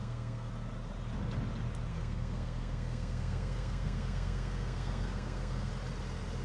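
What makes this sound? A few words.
truck engine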